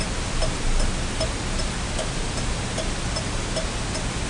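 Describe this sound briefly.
Antique skeleton clock movement ticking steadily, the escapement giving an even, regular beat over a low background hum.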